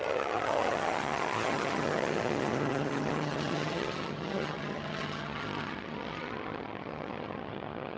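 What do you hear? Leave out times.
Military jet taking off.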